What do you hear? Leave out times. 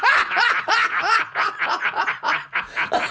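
People laughing at the punchline of a joke.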